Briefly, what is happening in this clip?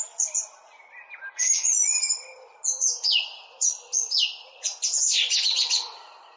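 Songbirds chirping and trilling: many short, high calls in quick runs with brief pauses between them.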